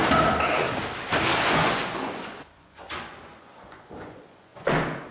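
Loud rustling and scuffling of a struggle for about two and a half seconds, then a door slammed shut once near the end.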